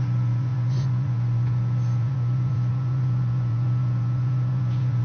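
Codep ceiling fan's motor humming steadily as it runs, with a couple of faint ticks about half a second in and near the end.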